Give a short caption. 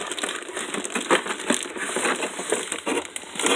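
Clear plastic wrapping crinkling and cardboard packaging rustling as a VR headset is unpacked by hand.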